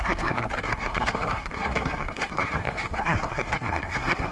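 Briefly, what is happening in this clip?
Steady rumbling, rustling noise on a camera strapped to a walking Siberian husky.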